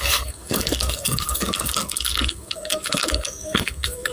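Irregular clicks, taps and rustles as a freshly landed small mullet is swung in on the line and grabbed by hand for unhooking, the fish flapping against hand and line, with one sharper knock a little before the end.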